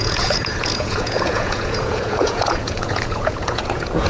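A hooked crappie being reeled in on a spinning reel: soft reel noise with scattered light clicks, and faint water splashing and trickling at the surface.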